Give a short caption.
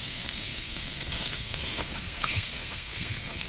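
Burger patties sizzling on a steel grill over a wood fire, a steady hiss, with a few sharp clicks and taps as a spatula works at them.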